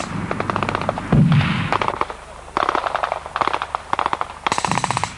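Automatic gunfire in several short rapid bursts, each about half a second long, with one heavier, deeper boom about one and a half seconds in.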